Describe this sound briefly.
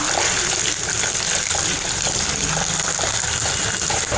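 Garlic cloves and cumin seeds frying in hot oil in a kadai: a steady sizzle with small crackles, and a few light clicks as a wooden spatula stirs them.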